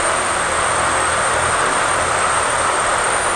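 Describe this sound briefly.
A high-speed machine starts up with a rushing hiss and a steady, very high whine.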